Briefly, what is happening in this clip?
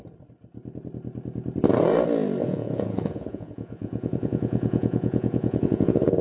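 Kawasaki Z650's parallel-twin engine through a Lextek SP8C carbon-fibre slip-on silencer, idling and being revved.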